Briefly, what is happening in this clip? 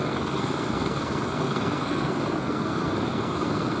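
Fishing boat engines running steadily as the boats motor through the surf.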